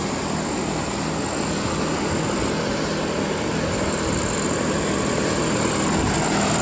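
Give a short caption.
Trane central air-conditioner condenser running: a steady low compressor hum under the whoosh of the condenser fan, with a thin high steady tone above.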